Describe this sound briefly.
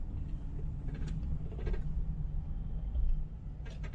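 Steady low rumble of a moving vehicle's engine and road noise heard from inside the cabin.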